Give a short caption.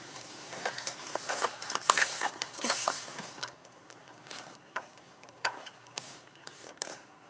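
Handling noise close to the phone's microphone.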